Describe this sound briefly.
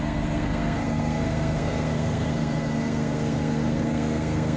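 A river tour boat's engine running steadily, an even drone that holds the same pitch throughout.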